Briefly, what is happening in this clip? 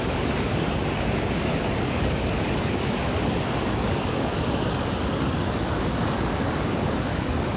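Fast-flowing river water below a waterfall, rushing steadily with an even, unbroken noise.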